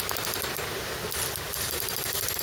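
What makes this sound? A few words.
fishing reel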